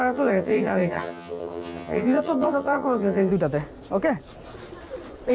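A man speaking, with domestic pigeons cooing from nearby lofts in the background.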